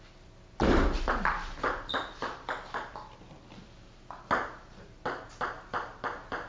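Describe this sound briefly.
Table tennis ball clicking.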